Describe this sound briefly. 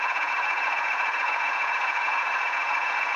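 DCC sound decoder in a pair of Bachmann Class 20 model locomotives, through small slim speakers, playing the Class 20's English Electric diesel engine idling, with a steady high whistle on top.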